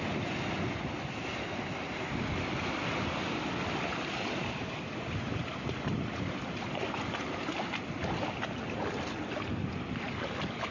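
Small sea waves washing over and around shoreline rocks: a continuous rush of water with small splashes and crackles, more of them in the second half. Wind rumbles on the microphone underneath.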